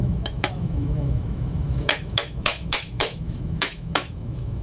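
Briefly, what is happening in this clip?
A handled wooden tapping block knocked down onto a sheet of mosaic tiles to bed them into fresh mortar.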